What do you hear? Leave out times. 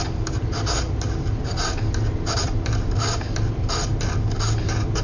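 A large Simonds multi-use file rasping back and forth across a hand-forged steel knife blade, cutting the bevels in steady repeated strokes.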